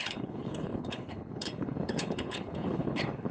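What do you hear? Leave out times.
Microwave antenna mount's elevation adjustment being worked: scattered sharp metal clicks.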